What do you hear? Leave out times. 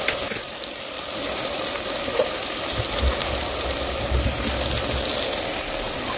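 Goat meat in curry sizzling in an aluminium pressure cooker pot while a spatula stirs it, with scraping clicks.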